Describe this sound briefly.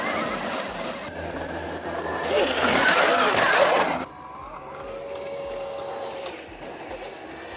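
Honda CRF-E2 electric dirt bike being ridden on dirt, with no engine note: a faint electric motor whine under the hiss of tyres and dirt.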